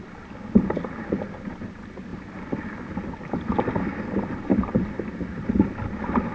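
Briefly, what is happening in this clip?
Kayak moving through a dense bed of water lily pads: paddle splashes and water trickling, with many irregular small knocks and rustles as the pads brush against the hull.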